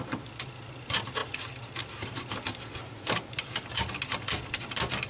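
Small screwdriver working the plastic tray and door mechanism of an opened CD-ROM drive, giving irregular sharp plastic clicks and ticks. The clicks are sparse at first, then come faster and louder from a little past halfway.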